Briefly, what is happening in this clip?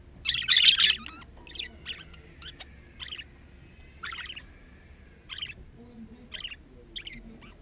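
Budgerigars calling in short, scattered chirps.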